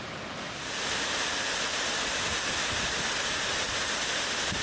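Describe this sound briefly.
Waterfalls: a steady rush of falling water.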